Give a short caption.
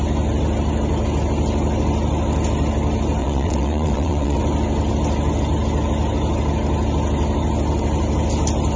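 A fishing boat's engine running steadily, a constant low drone with a fine even pulse.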